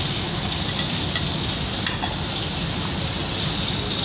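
A few light clicks over a steady low hiss, the sharpest about two seconds in: garlic cloves and whole spices dropping into a stainless-steel grinder jar.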